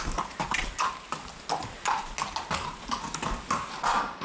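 A horse's hooves clip-clopping at a walk on concrete as she is led into a stable, with irregular steps about three a second.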